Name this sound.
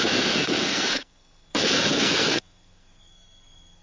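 light aircraft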